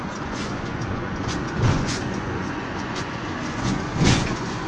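Mercedes-Benz Sprinter minibus driving, heard from inside the cabin: steady engine and road noise, with short knocks and rattles, the loudest about two seconds in and just after four seconds.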